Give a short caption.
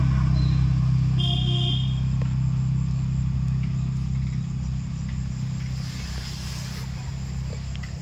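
Low steady rumble of a vehicle engine fading away.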